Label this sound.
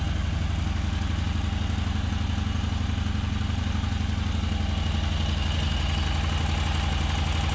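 motorcycle engine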